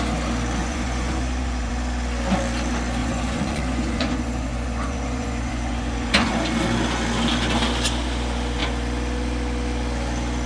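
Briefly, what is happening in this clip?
John Deere 1023E compact tractor's three-cylinder diesel running steadily, with a few sharp knocks as the front loader bucket works.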